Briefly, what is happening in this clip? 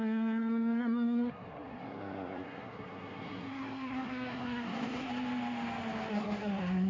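Peugeot 208 rally car's engine revving hard through corners, the pitch climbing and dropping as it accelerates, shifts and lifts off, with a long falling pitch as it passes close by. Several separate passes follow one another, each breaking off abruptly.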